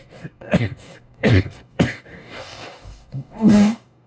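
A man's short wordless vocal outbursts, about seven in a row: cries that fall in pitch, mixed with harsh bursts of breath like coughs.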